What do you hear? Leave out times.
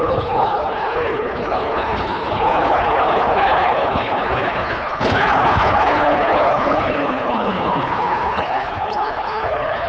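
Gym game sound from a basketball game.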